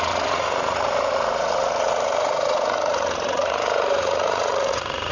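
Einhell TC-SS 405 E electric scroll saw running steadily, its reciprocating blade cutting through a thin plywood sheet; the sound eases slightly about four and a half seconds in.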